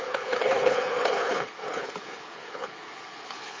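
A small motor whirring steadily for under two seconds, typical of a camcorder's zoom motor as the view zooms out, with a few light clicks; then quieter, with scattered small clicks.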